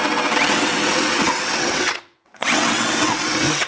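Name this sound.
power drill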